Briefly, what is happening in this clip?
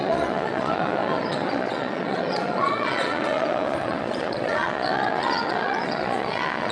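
Basketball game in a gymnasium: a ball dribbling on the hardwood court amid steady crowd chatter and shouts.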